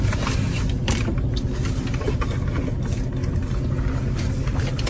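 Steady low hum of a car's engine idling, heard from inside the cabin, with a few faint small clicks over it.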